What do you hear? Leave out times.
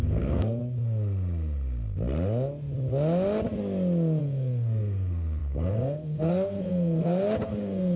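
2010 Toyota Camry 2.4 L inline-four revved over and over in Park through an aftermarket catback exhaust.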